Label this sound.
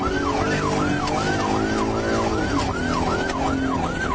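police siren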